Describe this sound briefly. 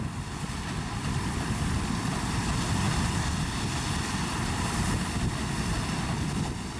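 New Holland combine harvester running steadily while cutting rapeseed, a dense machine noise with a steady whine in it that grows brighter and fuller as the combine draws closer.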